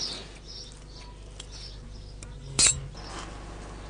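Iron scissors snipping stray ends off a thick braid of berceo grass fibre: a few light snips, then one louder, sharp metallic snip about three seconds in.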